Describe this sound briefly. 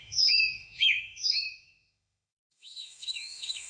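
Meadow wildlife.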